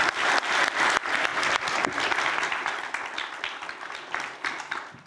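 Audience applauding, a dense patter of many hands clapping that fades away over the last couple of seconds.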